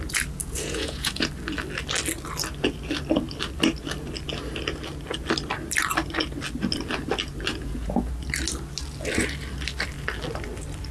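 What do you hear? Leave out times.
Close-miked eating of a cream-topped pastry: irregular crisp crunches with chewing in between.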